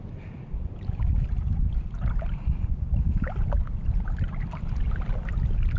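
Water sloshing and splashing in small, irregular bursts from people wading waist-deep, over a low wind rumble on the microphone.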